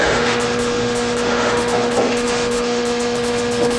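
Milling machine spindle running with a steady low hum, while a carbide end mill is touched against the barrel lug to check the zero. There is a sharp click at the start and a few faint light taps later.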